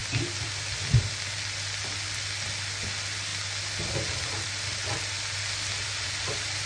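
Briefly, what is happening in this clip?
Sliced mushrooms and onions sautéing in a frying pan, sizzling steadily, with scattered short knocks and scrapes of a wooden spatula stirring them.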